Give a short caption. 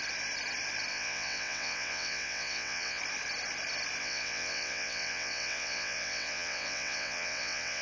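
Steady night chorus of insects and frogs.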